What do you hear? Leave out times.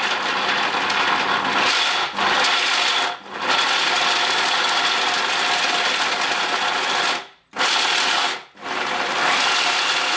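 Electric hand blender's chopper attachment running with a steady whine, chopping whole walnuts, macadamias and cashews. It stops briefly a few times between bursts, kept short so the nuts stay coarse.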